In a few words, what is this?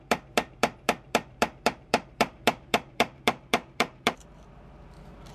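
hammer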